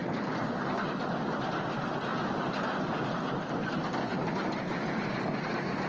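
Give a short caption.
Heavy hail pelting down on the ground and nearby surfaces.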